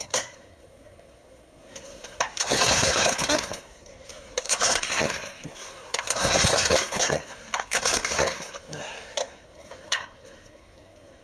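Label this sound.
small engine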